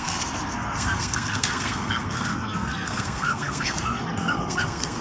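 Black swan cygnets calling while they feed: a quick series of short, high peeps, each rising and falling in pitch, starting about a second in.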